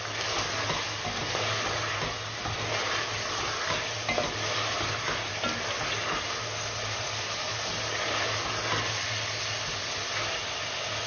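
Chicken pieces and spices sizzling steadily as they fry in oil in a pot, with a wooden spatula stirring and scraping through them; the masala is being fried to cook off its raw taste.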